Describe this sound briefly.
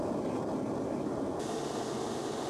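Hose-fed gas blowtorch running with a steady hissing roar as its flame singes the bristles off a pig's head.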